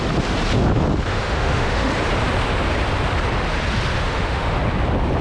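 Sea surf washing and breaking over the boulders of a rock jetty, with wind buffeting the microphone.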